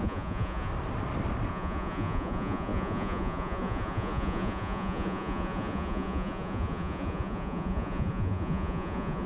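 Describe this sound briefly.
Motorcycle riding along a city street: its engine runs steadily under the continuous rush of road and traffic noise.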